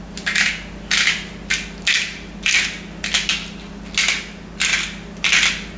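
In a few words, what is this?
pepper mill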